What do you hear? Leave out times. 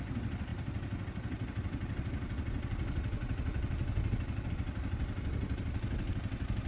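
Honda CRF250L's single-cylinder engine running steadily as the bike rolls to a stop.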